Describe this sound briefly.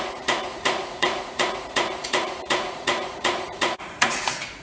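Newly mounted car tire being inflated on a tire changer.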